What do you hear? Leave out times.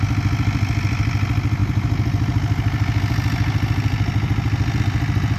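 Ford 5000 tractor's four-cylinder engine running steadily as the tractor drives along.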